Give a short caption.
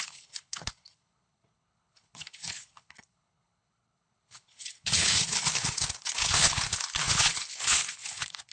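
Small cardboard box being opened with paper rustling and tearing.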